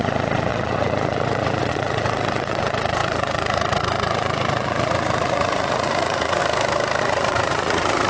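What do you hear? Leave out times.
Medical helicopter approaching and coming down close by: steady rotor beat under a turbine whine whose pitch slides downward.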